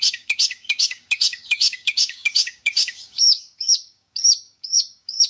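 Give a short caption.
Long-tailed shrike (cendet) singing.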